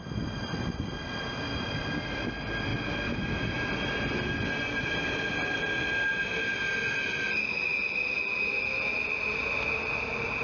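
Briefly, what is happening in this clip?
NS Sprinter electric multiple unit pulling away along the platform.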